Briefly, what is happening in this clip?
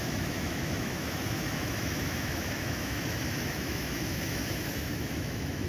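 Rough, cyclone-driven surf breaking on the shore, heard through strong wind rumbling on the microphone: a loud, steady rushing noise.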